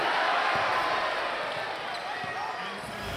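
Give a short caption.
Live game sound of basketball in a gym: a ball being dribbled on the hardwood, sneakers squeaking, and crowd voices that swell up several times.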